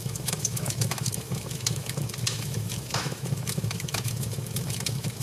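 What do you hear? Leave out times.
Logs burning in an open fireplace: irregular sharp crackles and pops over a steady low rumble.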